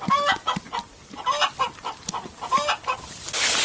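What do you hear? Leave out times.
Chickens clucking: a string of short, repeated calls.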